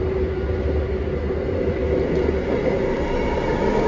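Interior noise of a commuter train carriage on the move: a steady low rumble from the running gear with a steady whine over it.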